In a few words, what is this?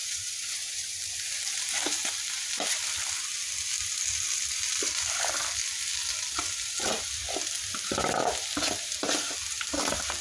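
frying food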